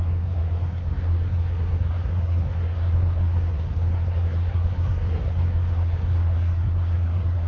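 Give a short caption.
Pontoon boat under way: its motor runs at a steady low drone, with the steady rush of wind and water over it.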